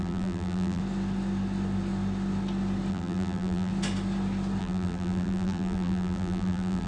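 Steady low electrical hum, with a single sharp click about four seconds in.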